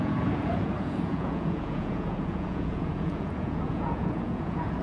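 Steady low engine rumble with outdoor street noise.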